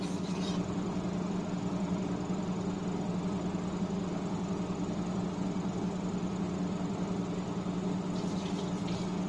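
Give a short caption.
Tomato puree sizzling and bubbling in a hot non-stick frying pan of fried masala, with a spatula scraping and stirring through it.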